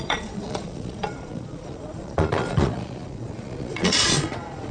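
Frying pan and plate clinking and knocking while a cooked tortilla is turned out of the pan: two sharp ringing clinks at the start, a few dull knocks about halfway, and a short hiss near the end.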